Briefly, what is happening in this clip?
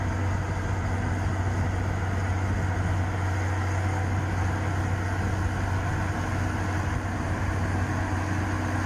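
Amphibex amphibious icebreaker's engine running steadily with a low drone.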